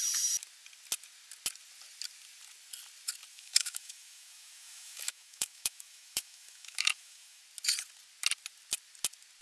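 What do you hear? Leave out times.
DeWalt mitre saw cutting a wooden strip to length.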